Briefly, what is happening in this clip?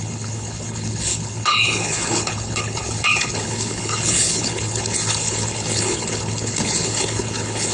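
Steel ladle stirring mutton stew through thin, watery gravy in an aluminium pot, with several sharp metallic clinks as the ladle strikes the pot, over a steady low hum.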